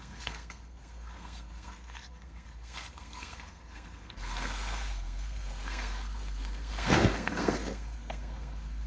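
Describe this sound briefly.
Nylon tent rainfly rustling and crinkling in irregular bursts as it is pulled off the dome tent and gathered up, over a steady low rumble.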